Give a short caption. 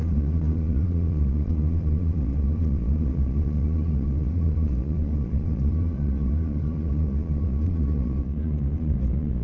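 Steady cabin noise inside an Airbus A321neo: a loud, low rumble of engines and airflow.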